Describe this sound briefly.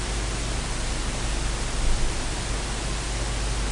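A steady, even hiss of noise, like pink noise, spread from deep to high pitches, with a low steady rumble underneath; it does not change.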